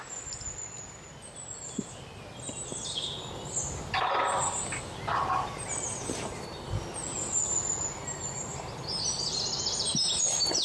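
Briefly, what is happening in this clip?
Small birds chirping and singing, with fast high trills, alongside occasional soft taps and rustles from hands pinching and pressing dough on a floured wooden board.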